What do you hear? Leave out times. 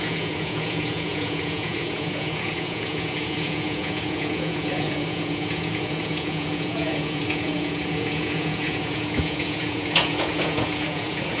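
Maytag MVWX655DW1 top-load washer filling on a hot deep water wash: a steady stream of water rushes into the tub onto the towels.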